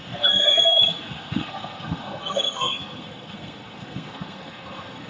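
Football stadium ambience during play: crowd noise and shouts, with three short high-pitched whistles in the first half and scattered dull thuds.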